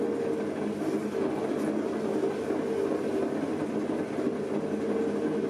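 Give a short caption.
Electric potter's wheel running steadily at speed under load while wet clay is coned up and down on it: a continuous even hum with a steady, slightly wavering whine.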